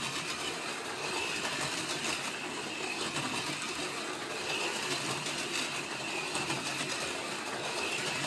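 Micro Scalextric HO slot cars running laps: small electric motors whirring and the cars rattling along the plastic track, with a high whine that swells and fades every couple of seconds as the cars come round.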